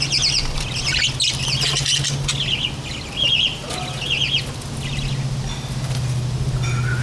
Unnamed Road, Haifa, ישראל - Haifa
field recording sunny Haifa